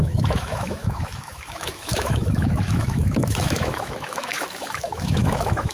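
Wind rumbling and gusting on the microphone aboard a tandem sit-on-top kayak, with a few light splashes and drips from the paddle.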